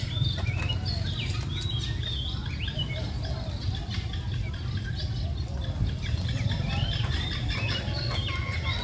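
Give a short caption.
Small birds chirping and twittering in many short, quick, sweeping notes, with a few faint clicks, over a steady low hum.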